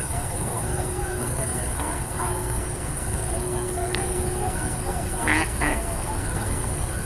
walk, Piramida, Maribor, Slovenia - walk
descent walking, Piramida, twilight forest ambience